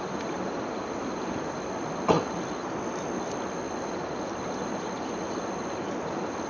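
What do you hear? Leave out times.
Insects calling in a steady high whine over the even rush of a shallow river, with light ticks from knives scraping and cutting fish on a wooden log.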